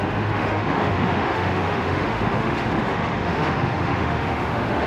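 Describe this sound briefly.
Piton de la Fournaise's lava fountain jetting from the vent of a spatter cone: a loud, steady roar.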